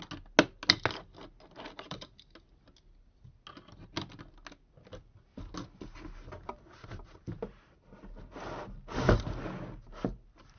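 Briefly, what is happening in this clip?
Cardboard being worked by hand.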